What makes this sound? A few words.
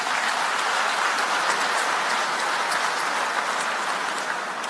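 audience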